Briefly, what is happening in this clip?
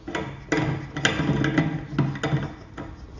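Green plastic pipe fittings being handled and screwed onto the threaded end of a stainless-steel magnetic water treatment unit: rubbing and scraping with irregular light clicks and knocks of plastic against metal and the tabletop.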